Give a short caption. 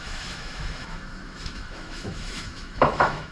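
Kitchen clatter from pots and utensils being handled at a stove.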